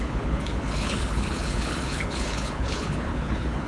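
Low, steady background rumble with a few faint, soft mouth clicks from tasting a sip of cognac.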